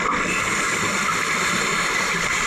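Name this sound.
scuba bubbles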